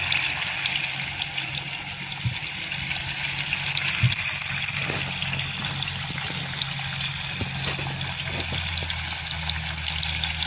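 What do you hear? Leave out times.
Hot oil sizzling as murukku spirals deep-fry in a pan: a faint, steady sizzle full of fine crackles.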